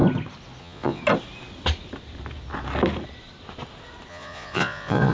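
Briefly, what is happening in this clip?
Irregular knocks and clinks of dishes and utensils being handled on a wooden table, a dozen or so separate hits, some ringing briefly.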